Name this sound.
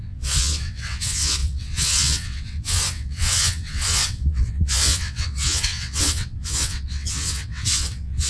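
spray can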